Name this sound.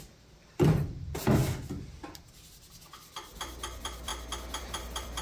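wood lathe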